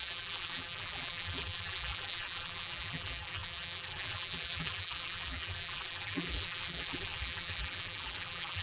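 Sauce-coated chicken pieces sizzling steadily in a frying pan as a silicone spatula stirs them. There are a few short knocks of the spatula against the pan about six and a half seconds in and again near the end.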